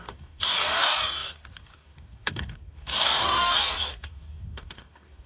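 DeWalt XR cordless impact wrench undoing car wheel nuts, run in two bursts of about a second each, roughly a second and a half apart.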